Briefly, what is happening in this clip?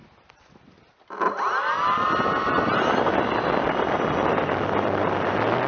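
Electric RC model airplane's motor and propeller, heard from a camera just behind the propeller.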